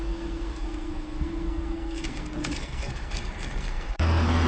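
Level crossing barriers rising: a steady mechanical hum that stops about two and a half seconds in as the booms reach upright, followed by a run of light clicks and rattles. Near the end it cuts suddenly to a louder, steady low rumble.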